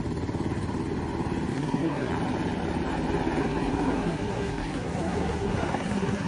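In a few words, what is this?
helicopter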